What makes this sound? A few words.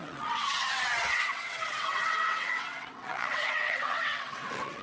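car tyres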